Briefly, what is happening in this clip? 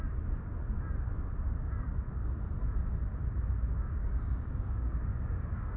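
Outdoor ambience.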